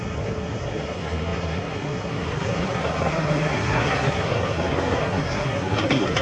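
Vehicle engine and road noise heard from inside the cab while driving: a steady drone that grows slightly louder partway through, with a few light clicks near the end.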